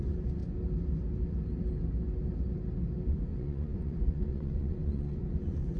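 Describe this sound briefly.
Steady cabin hum of an Airbus A321 at the gate.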